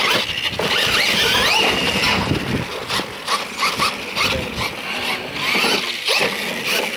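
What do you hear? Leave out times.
Radio-controlled monster truck driving hard on dirt: its motor and drivetrain whine up and down in pitch as the throttle is blipped, over tyre and chassis rumble.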